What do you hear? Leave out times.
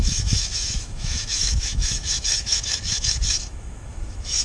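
A hand tool scraped rapidly back and forth along a metal strip, giving a dense rasping sound.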